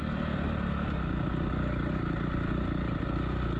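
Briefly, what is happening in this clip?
Dirt bike engine revving up and down over and over while riding, the pitch rising and falling with the throttle.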